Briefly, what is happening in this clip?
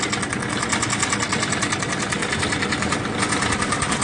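Bench-mounted scroll saw running steadily, its blade going up and down through a drilled hole as it cuts a round hole in a board, with a fast, even chatter.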